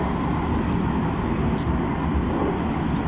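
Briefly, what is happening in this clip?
Inside an SMRT C151 metro train running along the East-West Line: a steady rumble of wheels on rail with humming motor tones through the car.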